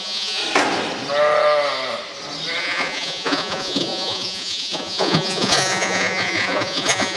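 Ewes bleating, with one long wavering bleat about one and a half seconds in and shorter calls after it. A few sharp knocks come in between.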